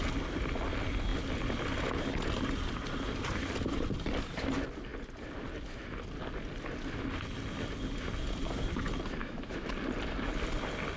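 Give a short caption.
Mountain bike riding fast down a rough dirt trail: steady tyre and wind noise on the action-camera microphone.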